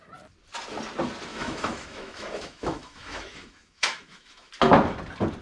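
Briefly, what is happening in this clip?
Loose wooden boards and barn debris clattering and knocking as they are tossed and pulled about, with scraping and rustling in between.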